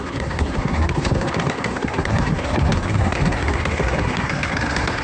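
Continuous rough clattering and scraping noise full of small clicks, from fast movement along a concrete sidewalk.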